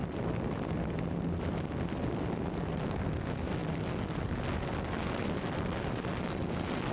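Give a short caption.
DJI Phantom quadcopter's motors and propellers running, recorded from the GoPro mounted on the drone, with wind rush on the microphone.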